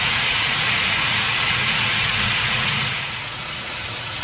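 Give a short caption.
Minced garlic sizzling in a nonstick frying pan as it is stirred with chopsticks, which click against the pan a few times.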